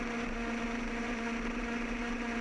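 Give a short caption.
Kawasaki ZX-10R inline-four sport-bike engine running at track speed under wind rush.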